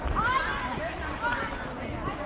[IIIV+tdr] - Osnovna škola Jelena Ćetković
Belgrade, Serbia, 17 November